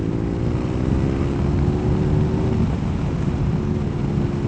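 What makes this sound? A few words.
motorcycle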